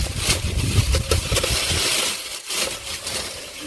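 A plastic bag rustling and crinkling as it is handled and opened, in a run of short irregular crackles. A low rumble under it in the first half stops about two seconds in.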